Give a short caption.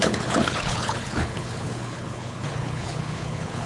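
Kitchen noise around a wok of tteokbokki cooking on a gas range: a steady low hum from the burner or exhaust fan, liquid sloshing and simmering in the sauce, and a few sharp clinks of the ladle and pan.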